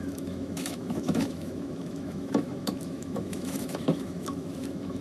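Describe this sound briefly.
Pliers clicking and scraping against a metal CV joint boot clamp as it is pried off an old axle boot, in about ten sharp, irregular metallic clicks and snaps.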